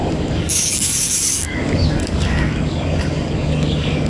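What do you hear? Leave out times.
Spinning reel on an ultralight rod sounding in short whirring bursts.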